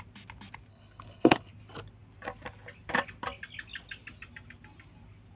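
Small hand spray bottle squirted several times into the chamber of a homemade marble gun, priming it for firing, then the threaded cap turned on with a run of quick plastic clicks that fade out near the end.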